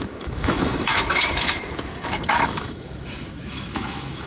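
A few quick clinks and rustles of barbecue gear being handled: a metal tool and a plastic bag. They come in a cluster about a second in, with one sharper clink around the middle.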